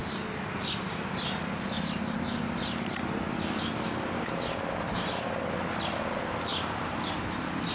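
A small bird chirping over and over, short high falling chirps about two a second, over steady wind noise, with two sharp clicks near the middle.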